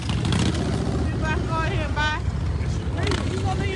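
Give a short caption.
Large touring motorcycles (baggers) rumbling as they ride slowly past, with people's voices over them.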